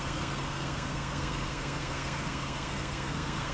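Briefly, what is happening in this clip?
Helicopter in flight: a loud, steady drone of rotor and turbine, with a strong low hum under a broad rushing noise.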